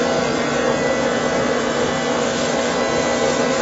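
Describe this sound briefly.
Corded electric hair clippers buzzing steadily as they are run through short hair, with a brief rasp now and then as the blades bite into the hair.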